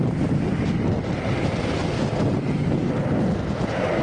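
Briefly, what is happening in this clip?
Wind buffeting the microphone over the steady rumble of skateboard cruiser wheels rolling on asphalt.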